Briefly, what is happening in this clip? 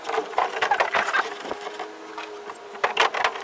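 Bursts of clicking and scraping as a hand tool works along the camper shell's window frame while a replacement screen is fitted, over a faint steady hum.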